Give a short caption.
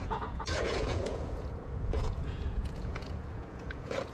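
Domestic chickens clucking.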